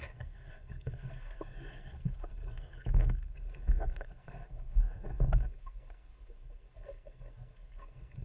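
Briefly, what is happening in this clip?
Muffled underwater sound through a waterproof camera housing.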